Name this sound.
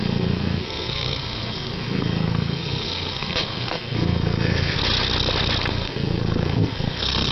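cat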